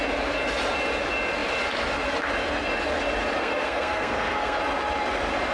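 Union Pacific double-stack container train rolling past, a steady, even noise of the stack cars passing on the rails.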